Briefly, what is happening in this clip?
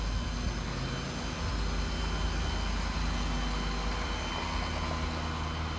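A vehicle engine idling steadily.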